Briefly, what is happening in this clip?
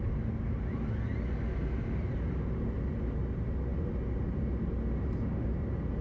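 Steady cabin noise inside a CRJ-900LR regional jet in flight: a deep, even rumble of airflow and its two rear-mounted turbofan engines, with a thin steady whine above it.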